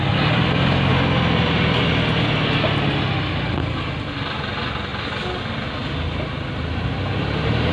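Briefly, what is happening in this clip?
Diesel engine of a Dongfeng truck loaded with acacia logs, running under load as the truck crawls over rough ground. The engine note swells and eases several times.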